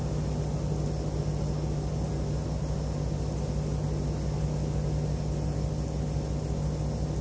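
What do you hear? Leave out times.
A steady machine-like hum with a faint hiss.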